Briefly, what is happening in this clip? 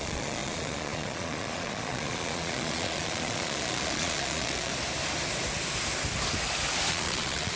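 Sea surf breaking and washing in around shoreline rocks.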